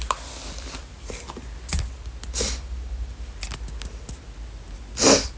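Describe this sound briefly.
Scattered small clicks and rustles of handling close to the microphone, with a short noisy burst.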